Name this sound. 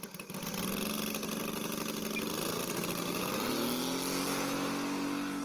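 model aircraft engine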